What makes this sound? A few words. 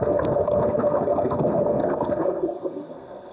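scuba regulator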